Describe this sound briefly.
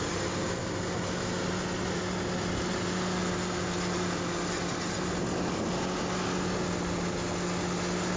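Diesel engines of an excavator loading an articulated dump truck, running at a steady, unchanging pitch.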